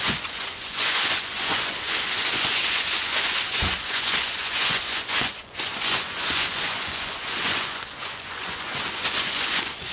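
Thin plastic shopping bag crinkling and rustling as it is handled and closed up, with irregular crackles throughout.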